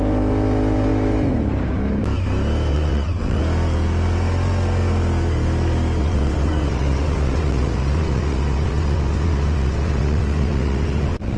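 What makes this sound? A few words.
ATV engine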